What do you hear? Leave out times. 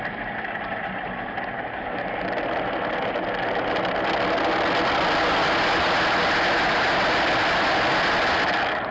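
Automatic car wash heard from inside the car: water spraying on the windshield and a rotating wash brush scrubbing across the glass.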